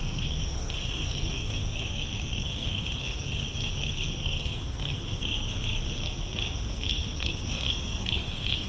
Soundscapes > Nature
Lake Sounds at Night - Rain at End